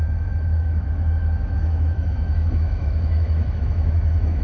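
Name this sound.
diesel locomotive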